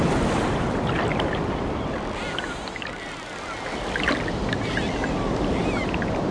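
Sea surf breaking against a seawall and washing across the promenade: a loud crash of waves at the start that slowly eases off, then swells again as another wave comes in about halfway through.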